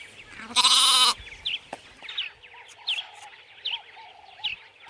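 A sheep bleats once, loud and wavering, about a second in, with fainter bleats a couple of seconds later. A bird calls throughout with short falling chirps, repeated about once a second.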